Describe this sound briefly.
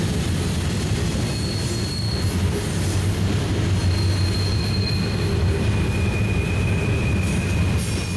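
Freight train cars rolling past with a steady rumble of wheels on rail.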